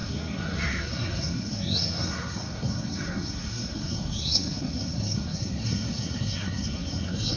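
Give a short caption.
Wild birds calling.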